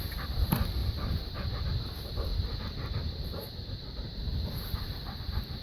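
Dog panting close by, quick and even, about three or four breaths a second.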